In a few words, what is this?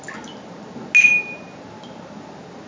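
glass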